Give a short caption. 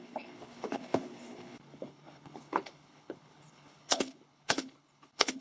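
Pneumatic brad nailer firing nails into pine boards, a series of single sharp shots.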